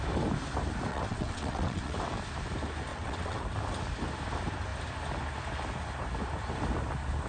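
Komatsu D61PX bulldozer's diesel engine running steadily, with wind buffeting the microphone. The sound eases a little about half a second in.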